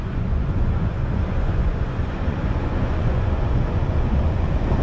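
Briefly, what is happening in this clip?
Car driving on a town road: a steady low rumble of tyres and engine with wind noise, growing a little louder as the car picks up speed out of a roundabout.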